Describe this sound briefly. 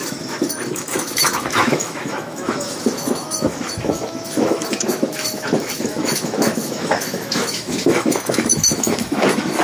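German Shepherd puppies play-fighting: short dog vocal sounds mixed with irregular scuffles and thumps, going on throughout.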